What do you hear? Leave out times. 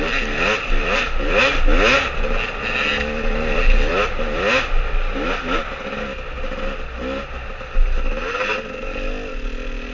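Dirt bike engine heard on board from the rider's helmet camera, running under varying throttle along a trail.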